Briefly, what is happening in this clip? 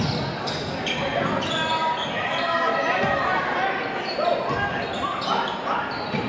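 A basketball bouncing on a hardwood gym floor during play, amid a steady hubbub of spectators' and players' voices echoing in a large gym.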